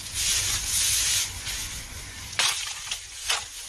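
Brush and foliage rustling and crackling as it is hacked down, with three sharp chopping strikes in the second half.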